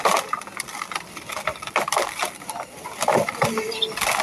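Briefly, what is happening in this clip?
Blocks of dry sand-cement crushed and crumbled by hand in a plastic tub: a run of irregular gritty crunches as chunks break apart and grains pour down.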